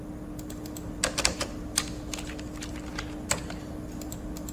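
Computer keyboard keystrokes and mouse clicks, sparse and irregular, with a quick run of clicks about one and a half seconds in, over a faint steady hum.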